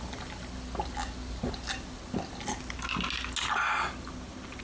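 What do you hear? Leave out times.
Carbonated ginger ale fizzing over ice in a glass jar held close to the microphone.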